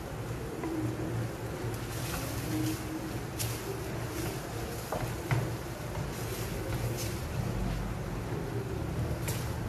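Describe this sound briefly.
A wooden spatula stirring and scraping a thick vegetable and potato filling in a stainless steel frying pan, with occasional light taps against the pan, over a low steady hum.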